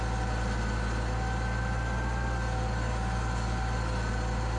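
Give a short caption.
Gehl 6625 skid steer engine running steadily, with a steady whine over it that the owner thinks comes from the hydraulic pump.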